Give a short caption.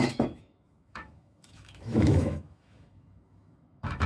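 A paintbrush scrubbing a wet liquid over the cast-metal end cover and stator housing of an old electric motor, bristles rubbing against metal in irregular strokes. Sharp knocks and clatters come in between as the metal parts are handled in a metal tray.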